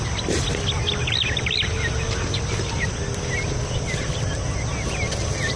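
Birds calling in a series of short high chirps, busiest and loudest from about a half to one and a half seconds in, over a faint steady low background noise.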